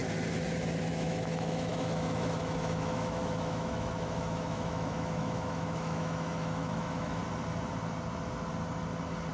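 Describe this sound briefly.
Landini Rex 4 GT 80 tractor's diesel engine running steadily while pulling a mounted plough.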